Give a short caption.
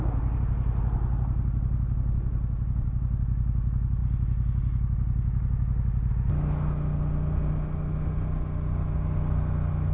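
Yamaha MT-07's parallel-twin engine running on the move.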